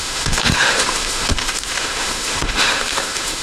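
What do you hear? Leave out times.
Ice axe picks and crampon points striking a frozen waterfall during ice climbing.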